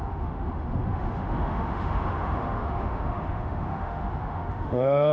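Wind buffeting the microphone, a steady low rumbling noise. About five seconds in, a loud held pitched sound with a slight waver starts and becomes the loudest thing.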